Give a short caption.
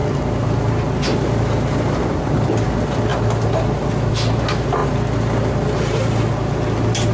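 Cabin sound of an old Mitsubishi Fuso Aero Star two-step bus on the move.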